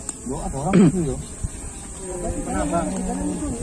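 A steady high-pitched drone of insects in the vegetation, with men's voices calling over it. One loud call comes about a second in, and fainter voices follow near the end.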